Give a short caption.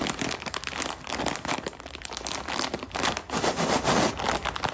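A plastic cereal bag (Milo chocolate cereal balls) crinkling as hands work and tear it open: dense, irregular crackling for most of the first two-thirds.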